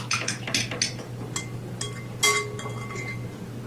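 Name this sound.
bowl and spoon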